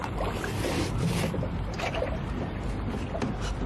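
Water lapping against a small boat's hull, with a steady low wind rumble on the microphone and scattered light knocks and ticks.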